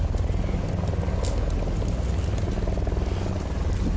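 Black Hawk helicopter running: a steady low rumble of rotor and turbine with a fast, even pulsing.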